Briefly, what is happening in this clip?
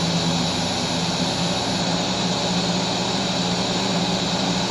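Tweco Fabricator 141i inverter welder running during TIG welding: a steady hum and hiss with a few constant tones.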